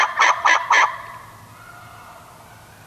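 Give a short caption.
Wild turkey yelping.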